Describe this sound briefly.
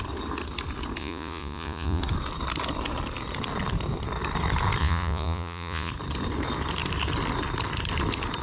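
Stone hand mill (chakki) grinding black gram: the upper stone is turned round on the lower one, giving a continuous gritty stone-on-stone grinding whose loudness swells and eases.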